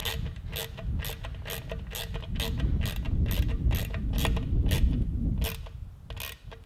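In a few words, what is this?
ratchet wrench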